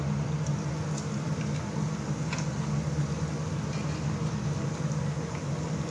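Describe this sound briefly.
Breaded bread rolls shallow-frying in hot oil in a pan, the oil sizzling and bubbling steadily. Scattered sharp pops and clicks run through it.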